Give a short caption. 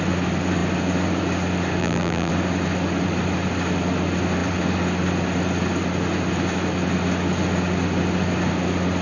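A steady low mechanical hum under a constant hiss, unchanging throughout, like a motor running nearby.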